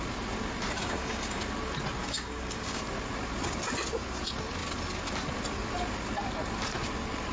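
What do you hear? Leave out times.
Kitchen clatter of pots, pans and dishes being handled, with frequent short knocks and clinks over a steady low rumble.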